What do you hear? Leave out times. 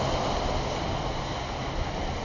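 Wind buffeting the microphone, with a steady low hum underneath.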